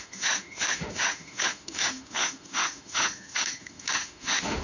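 Hand pepper grinder being twisted back and forth, grinding pepper in a steady rhythm of short ratcheting strokes, about two or three a second.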